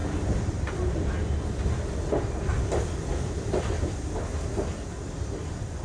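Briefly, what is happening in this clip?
Heritage railway passenger coach running on the rails, heard from inside the compartment: a steady low rumble of the wheels with irregular clicks and knocks from the track, as the train runs in alongside a station platform.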